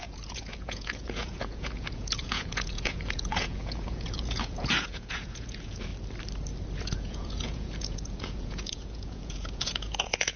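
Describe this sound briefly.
A person chewing and biting crunchy food close to the microphone, a continuous run of sharp crunches.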